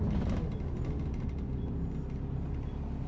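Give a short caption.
Optare Solo SR single-deck bus's diesel engine heard from inside the passenger cabin.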